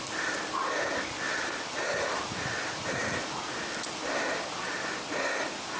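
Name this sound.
breathing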